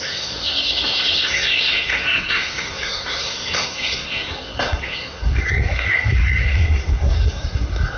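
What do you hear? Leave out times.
Several woodland songbirds singing at once, with overlapping trills and chirps.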